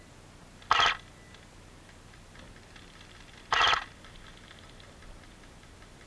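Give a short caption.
Airsoft electric rifle (AEG) firing.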